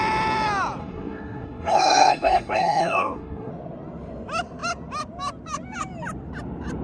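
High-pitched calls from a voice, with no words: a long held squeal that drops at the end, then three arching cries, then a quick run of about eight short calls.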